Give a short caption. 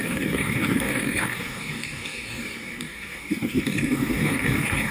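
Scuba diver's regulator breathing heard underwater through the camera housing.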